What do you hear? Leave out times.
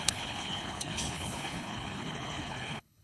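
Gas torch jetting steadily into firewood in a small steel fire pit.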